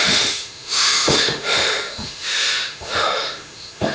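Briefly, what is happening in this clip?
A man breathing hard after a burst of punching.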